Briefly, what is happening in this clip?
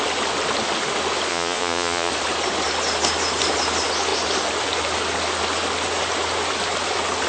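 Small woodland creek flowing steadily, a continuous even rush of water.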